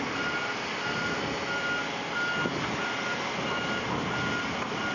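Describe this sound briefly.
Diesel engines of heavy earthmoving machines, padfoot soil-compactor rollers among them, running steadily.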